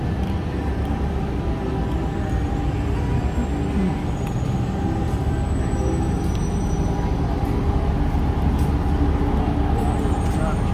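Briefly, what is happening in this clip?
Steady street traffic rumble with people talking nearby.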